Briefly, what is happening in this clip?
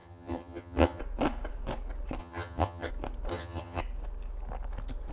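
Close-miked chewing and biting of gimbap (seaweed-wrapped rice rolls), full of small wet mouth clicks and soft crunches. A steady low hum runs underneath.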